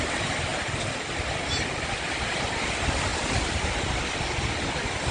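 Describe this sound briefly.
Small sea waves breaking and washing up a sandy beach in a steady rush of surf, with wind rumbling on the microphone.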